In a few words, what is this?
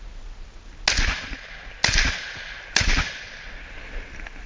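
gunshot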